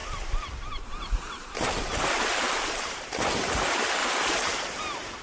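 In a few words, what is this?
water splash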